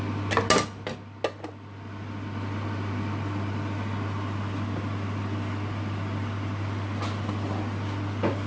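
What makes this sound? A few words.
gas stove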